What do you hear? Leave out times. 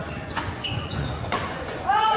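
Badminton doubles rally in a large hall: repeated sharp racket strikes on the shuttlecock and short squeaks of sneakers on the hardwood court.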